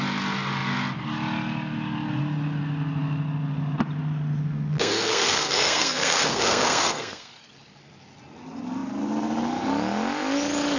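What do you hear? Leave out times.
Drag-racing cars' engines revving hard and accelerating away from the line, in several short edited clips, the pitch rising and falling with each run.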